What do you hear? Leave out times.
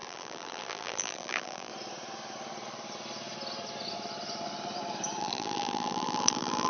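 Outdoor tree-canopy ambience: a steady hiss of background noise with scattered short, high bird chirps.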